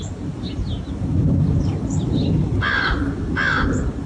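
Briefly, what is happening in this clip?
A bird calling repeatedly in the trees.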